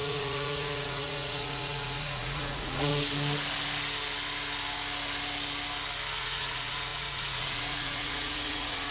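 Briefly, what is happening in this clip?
Pressure washer running steadily, its engine sounding under the hiss of the high-pressure spray.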